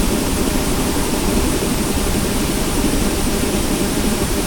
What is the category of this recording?
Soundscapes > Nature